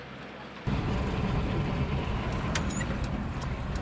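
Minibus engine running under way, heard loud from inside the cab, with light clicks and rattles over it. A quieter hum steps up suddenly to the full engine sound about a second in.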